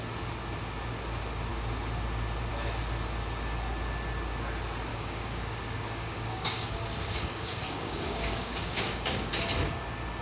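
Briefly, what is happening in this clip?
Sliding passenger doors of a Hankyu commuter train opening and closing at a station stop, over the steady low hum of the stopped train. Hisses of air and a run of knocks come as the doors open.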